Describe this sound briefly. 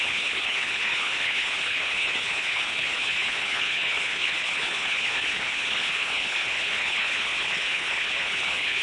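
Model airplane's engine and spinning propeller, with the rush of air, heard close up from a camera mounted on the plane's nose: a loud, steady hissing drone with a faint steady hum underneath that does not change through the flight.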